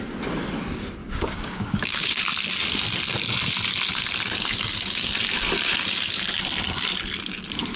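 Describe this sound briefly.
Water being poured out of a dehumidifier's plastic collection tank.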